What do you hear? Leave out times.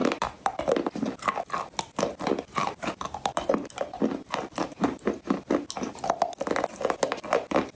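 Close-miked crunching and chewing of a block of pressed chalk.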